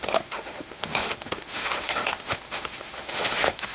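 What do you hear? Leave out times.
Paper being handled by hand: irregular rustling and crinkling with scattered short, crisp taps and clicks.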